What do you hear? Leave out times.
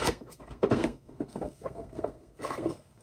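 Paper instruction sheets being handled and shuffled in a hard plastic tool case: irregular rustling and crinkling with light taps and knocks on the plastic.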